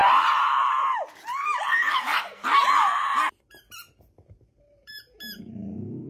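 Three loud, drawn-out screaming cries, then a few short squeaks of a dog's squeaky toy and a low groan from a boxer dog that rises steadily in pitch near the end.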